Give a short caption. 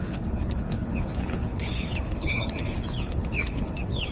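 A flock of seabirds calling over the water, many short, high, arched calls overlapping one another throughout, over a steady low rumble.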